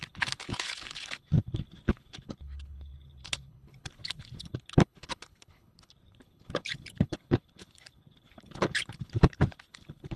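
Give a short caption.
A battery pack of cylindrical lithium cells in plastic cell holders handled on a workbench: irregular clicks, knocks and scrapes as the pack is set down, turned and taped.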